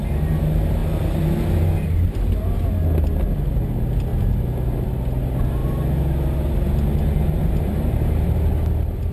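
Smart Fortwo's small three-cylinder engine driving the car along, heard from inside the open-topped cabin over wind and road noise, its note shifting up and down several times as the engine speed changes.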